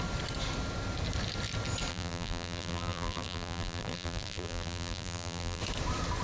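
Two cats chewing dry kibble from plastic plates: irregular small crunches and clicks.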